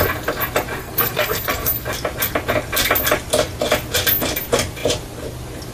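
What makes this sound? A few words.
hand tools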